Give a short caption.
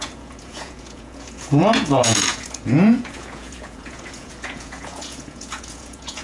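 Person eating with plastic-gloved hands: small clicks of a spoon against dishes and rustling handling of green onion kimchi.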